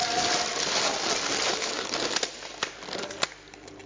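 Paper or plastic packaging crinkling and rustling as it is handled, dying away after about two and a half seconds, followed by a few sharp clicks.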